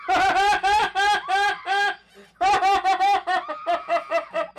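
A woman's high-pitched cackling laugh: rapid pulses about four a second in two long runs, with a short break about two seconds in, trailing off into weaker bursts.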